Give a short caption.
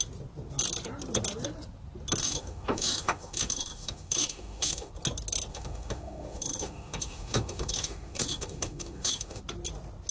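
Hand ratchet wrench clicking as bolts are run down and tightened.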